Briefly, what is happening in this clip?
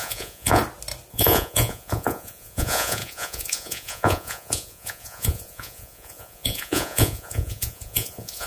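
Metal fork mashing canned kidney beans on a ceramic plate: irregular clinks and scrapes of the tines against the plate.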